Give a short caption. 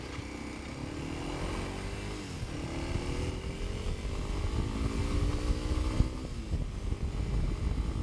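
Motorcycle engine pulling away and accelerating.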